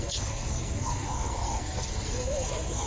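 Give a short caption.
Dawn chorus.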